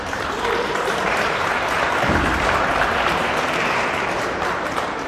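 A crowd of spectators applauding, building over the first few seconds and then dying away toward the end.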